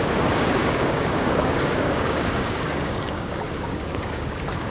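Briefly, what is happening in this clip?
Ocean water ambience: a steady rush of waves and sea water that slowly fades.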